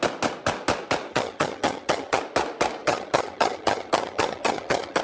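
Celebratory automatic gunfire: a long, steady string of shots, about five a second, that drops away abruptly near the end.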